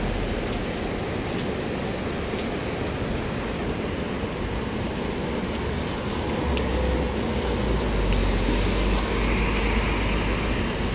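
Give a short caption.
Heavy thunderstorm rain pouring steadily onto wet pavement.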